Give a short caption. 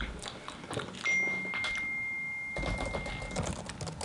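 Scattered, irregular clicks of a computer keyboard and mouse.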